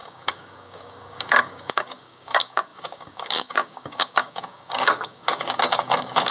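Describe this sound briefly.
Socket ratchet clicking in short, irregular spells as a nut is tightened, with the odd metallic clink of the socket and wrench.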